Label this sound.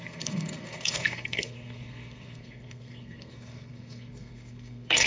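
faucet water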